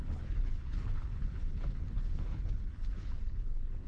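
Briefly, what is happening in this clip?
Maruti Suzuki Ignis heard from inside the cabin, crawling in first gear over a rough, rocky dirt road. A low engine and road rumble runs steadily, broken by frequent knocks and rattles as the car jolts over stones.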